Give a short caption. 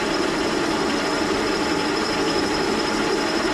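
Brown & Sharpe No. 2 horizontal milling machine running under power, its Criterion boring head turning a carbide boring bar through the hub of a hard cast-iron crank lever: a steady machine drone with a thin high whine over it.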